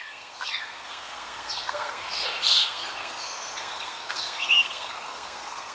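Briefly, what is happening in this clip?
Birds chirping and trilling, many quick high calls over a steady hiss.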